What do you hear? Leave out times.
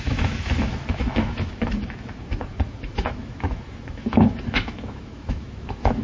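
A wooden spoon knocks and scrapes in a pot as whole cranberries are mashed and simmered.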